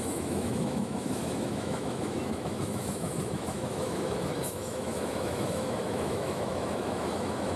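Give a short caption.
Freight train of tank cars rolling steadily past a grade crossing, with a dense rumble of wheels on rail and scattered clicks.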